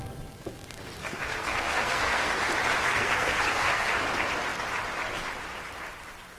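Audience applauding after a concert band's final chord dies away. The applause swells about a second in and fades out near the end.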